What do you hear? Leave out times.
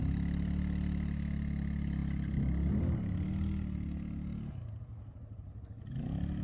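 ATV engine revving up and running under throttle.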